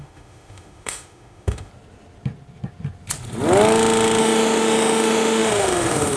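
Homemade K'nex electric air-raid siren (a dual-tone stator/chopper rotor) switching on with a click a little over two and a half seconds in. Its tone winds up quickly, holds steady and loud for about two seconds, then winds down with falling pitch as the rotor coasts, running without scraping. A few clicks and knocks of handling and plugging in come before it.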